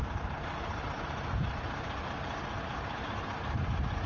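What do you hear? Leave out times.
Fire engine's engine running with a steady rumble and faint hum as the truck idles and moves slowly, with a few louder low bumps.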